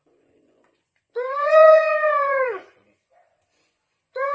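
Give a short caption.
A sick dog, stricken by toad poisoning, giving long drawn-out howling cries.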